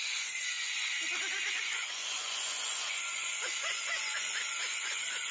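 Arc welding on steel: a steady, loud hissing sizzle from the welding arc.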